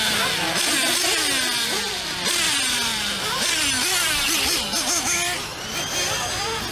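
Several nitro-powered RC off-road buggies running laps, their small engines revving up and falling back again and again, overlapping one another.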